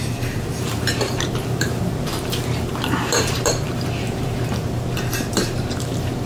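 Metal fork clinking and scraping against a plate while cutting and picking up food, with a few sharp clinks, the loudest about three seconds in and again near the end.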